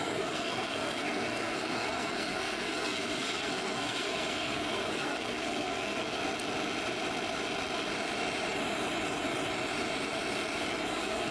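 Jeweller's soldering torch flame burning with a steady hiss as it heats a silver assembly to flow the solder.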